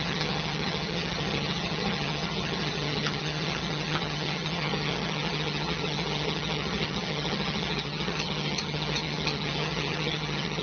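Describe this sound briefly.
Sawmill band saw machinery running steadily with an unchanging engine-like hum while no log is being cut.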